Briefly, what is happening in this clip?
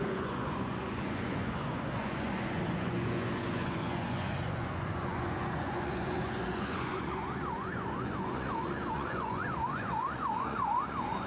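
Heavy road traffic.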